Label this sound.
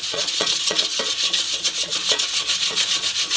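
potato chips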